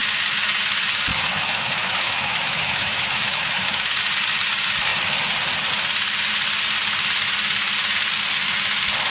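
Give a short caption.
Petrol-engine inflator fan running steadily, blowing air into a hot-air balloon envelope during cold inflation.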